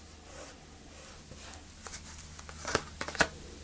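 Tarot cards being handled and slid on a cloth-covered table, faint at first, then two sharp card snaps about three seconds in as the next card is pulled from the deck.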